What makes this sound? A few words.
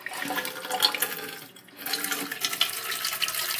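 running water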